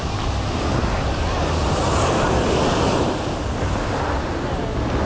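Wind noise on the microphone over the wash of small waves breaking on a sandy beach, swelling a little about halfway through.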